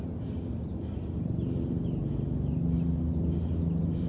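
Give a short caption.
Outdoor background of low traffic rumble.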